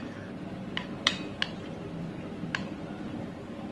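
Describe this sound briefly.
A plastic spoon stirring yogurt raita in a bowl, knocking against the bowl in about eight light, scattered clicks over a faint steady hum.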